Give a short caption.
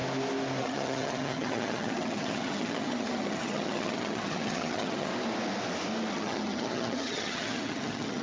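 Light limited super stock pulling tractor's turbocharged diesel at full throttle under the load of a weight-transfer sled, with a high turbo whistle over the engine note.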